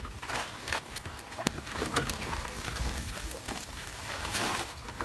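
Wire-framed mesh fish trap being hauled up out of the sea over the side of a wooden outrigger boat: water splashing and trickling off it, with a few sharp knocks of the frame against the hull over a low rumble.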